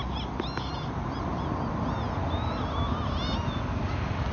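Monkeys calling: a string of short squeaks and chirps that rise and fall in pitch, some higher than others, over a steady low rumble.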